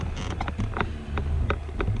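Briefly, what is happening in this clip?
Light-aircraft engine running steadily at idle.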